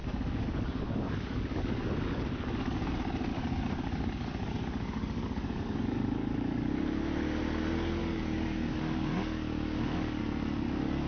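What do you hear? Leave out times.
Enduro motorcycle engine running continuously as it is ridden off-road, its pitch rising and falling with the throttle.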